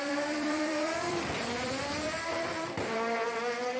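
Racing car engine at full throttle accelerating away from a standing start, its pitch climbing, dropping back and climbing again twice, about one and a half seconds in and about three seconds in.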